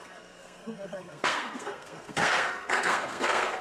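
One sharp hit about one and a half seconds in, a wrestling chair shot landing, followed by loud laughing and exclaiming from onlookers.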